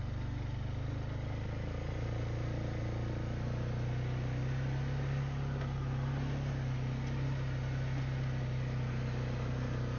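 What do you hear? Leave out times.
ATV engine running steadily while the machine is ridden.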